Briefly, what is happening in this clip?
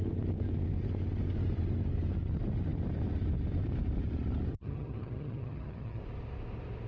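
Yamaha Super Ténéré parallel-twin motorcycle riding on a dirt road, its engine and road noise running steadily.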